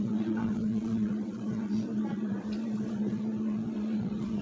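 Steady mechanical hum held at one low pitch, with a faint hiss behind it.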